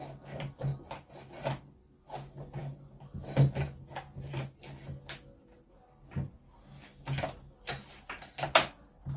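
Plastic chainsaw cover being pushed and worked by hand onto the saw body: a string of irregular clicks, knocks and rubbing of hard plastic on plastic, with the louder knocks about three and a half seconds in and near the end. The plastic is a bit bent, so it does not seat cleanly. A faint steady hum runs underneath.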